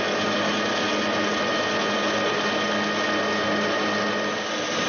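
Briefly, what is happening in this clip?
Metal lathe running with an aluminium bar spinning in its three-jaw chuck while a turning tool takes a cut. It is a steady mechanical whirr with several fixed whining tones from the drive.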